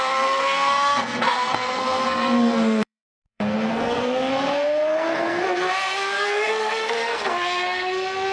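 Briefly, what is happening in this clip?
Matra MS670 sports-prototype's V12 racing engine at high revs, its pitch climbing through each gear and dropping at every gear change.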